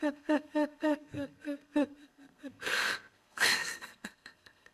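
A person laughing in a quick run of short, evenly pitched "ha" bursts, about four or five a second, followed by two loud breathy gasps around the middle.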